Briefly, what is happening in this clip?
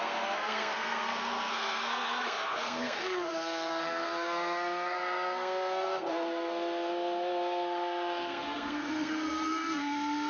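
Race-prepared hillclimb touring car engines at high revs.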